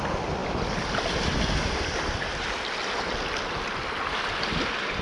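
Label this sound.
ocean waves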